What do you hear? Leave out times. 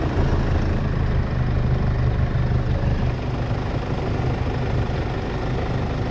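Kia Sorento 2.5 CRDi four-cylinder common-rail diesel engine idling steadily.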